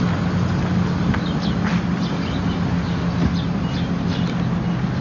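A steady low engine drone, with short high bird chirps scattered over it.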